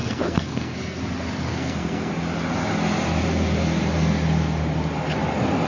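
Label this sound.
vehicle engine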